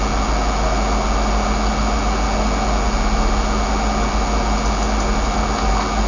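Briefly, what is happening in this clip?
Steady background hum and hiss, unchanging, with no distinct events.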